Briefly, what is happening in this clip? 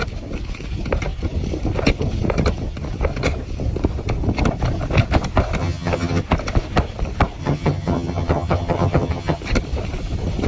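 Bicycle jolting over a bumpy dirt track: dense, irregular rattling and knocking from the bike and its wire mesh basket, over low rumbling wind noise on the microphone.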